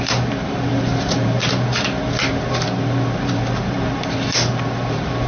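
Tarot cards being drawn and laid down on a wooden table: a handful of sharp card snaps and clicks, the loudest about four and a half seconds in, over a low steady hum.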